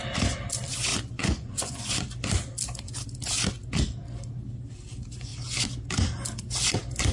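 Pokémon trading cards being flipped through in the hand, each card slid off the front of the stack to the back, making short irregular card-on-card swishes and clicks, with a lull just past the middle.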